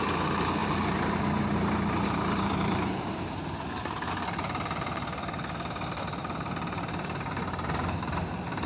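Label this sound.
tractor engine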